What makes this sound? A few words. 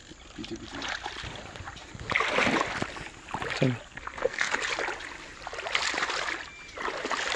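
fish splashing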